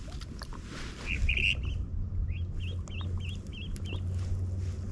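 A bird calling: a quick run of about eight short warbling notes, starting a little over a second in and stopping about four seconds in, over a low steady rumble.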